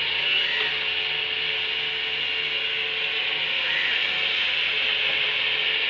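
Crane working in soil, running steadily: a low engine hum under a continuous hiss.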